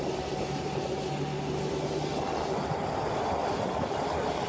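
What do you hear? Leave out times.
Quad bike engine running steadily while riding, its note shifting a couple of times as the speed changes.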